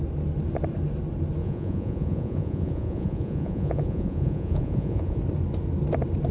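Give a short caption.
Car being driven, heard from inside the cabin: a steady low engine and road rumble that grows gradually louder.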